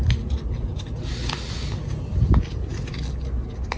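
Hands handling a coiled USB-C charging cable and cardboard packaging: soft rustling with a few light clicks and a dull knock about two seconds in.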